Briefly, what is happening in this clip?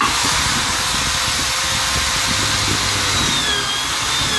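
Corded Vonder drill in a drill-press stand running continuously while boring into a wooden block. Its motor whine dips in pitch each time the bit bites into the wood and climbs back as the load eases. A few sharp knocks are heard along the way.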